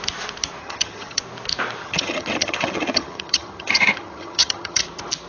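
A run of light, sharp mechanical clicks, about two to three a second and unevenly spaced.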